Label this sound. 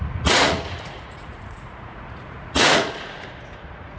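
air pistol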